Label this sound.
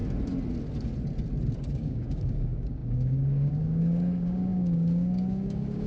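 car engine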